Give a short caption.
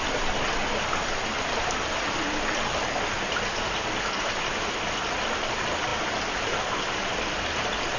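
Steady rushing and splattering of water falling and running at the foot of a wet rock cliff.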